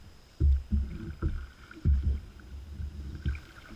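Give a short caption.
Kayak paddling: regular soft splashes and drips from the paddle strokes.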